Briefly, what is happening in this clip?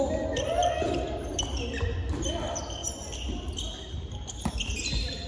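Dodgeball being played on a wooden gym floor: the ball thuds as it is thrown, caught and bounces, while players call out to each other, all echoing in a large hall.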